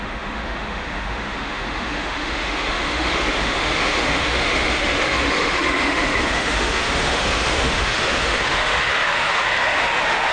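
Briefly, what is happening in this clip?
Intermodal freight train of container and swap-body wagons passing close at speed.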